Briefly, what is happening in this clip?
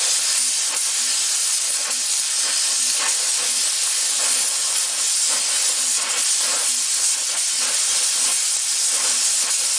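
Harris 43-2 oxy-acetylene torch cutting steel: a loud, steady hiss of the gas jet, with frequent crackles from sparks and molten slag.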